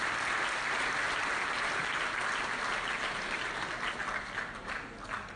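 A round of applause from an audience and the people on stage: dense, steady clapping that thins out and dies down over the last second or so.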